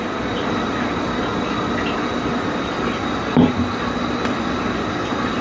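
A person drinking a smoothie, sipping and swallowing, over a steady background hiss, with one short sharp sound about halfway through.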